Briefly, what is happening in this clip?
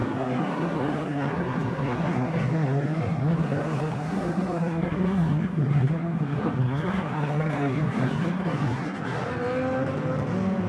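Several banger racing car engines revving up and down at once, their rising and falling notes overlapping in a loud, continuous din.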